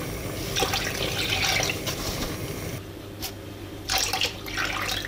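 Milk poured from a glass into a pot of just-boiled sugar syrup: a faint liquid pouring and splashing, in two short spells.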